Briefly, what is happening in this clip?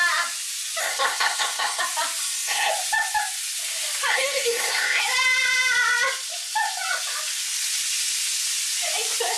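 Chicken pieces frying in hot oil in a frying pan, sizzling steadily.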